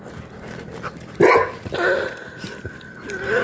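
A dog barks once, loudly and sharply, a little under one and a half seconds in, then keeps up quieter, drawn-out vocal sounds.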